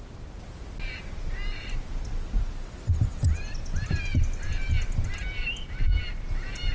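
Short animal calls repeated about twice a second, several overlapping at different pitches, starting about a second in, with low thumps underneath.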